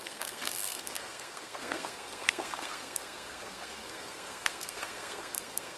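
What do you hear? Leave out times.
Small rocky stream running steadily while a hooked brown trout splashes at the surface.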